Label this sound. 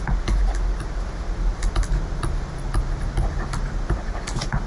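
stylus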